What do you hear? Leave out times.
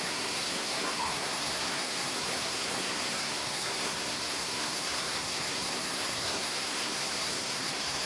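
Waterfall pouring over rocks into a pool: a steady, unbroken rush of falling water.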